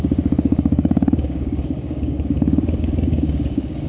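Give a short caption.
Yamaha 125 dirt bike engine running up close under constantly changing throttle on a rough trail.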